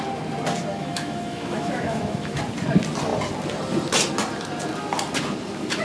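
Horse's hooves on the sand of an indoor arena during a show-jumping round: irregular knocks and thuds with a reverberant hall sound, the loudest about two and a half and three and a half seconds in, over faint background voices.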